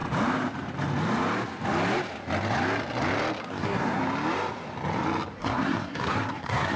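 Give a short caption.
Mud-racing buggy's engine revving hard again and again, its pitch sweeping up and dropping back as the throttle is worked.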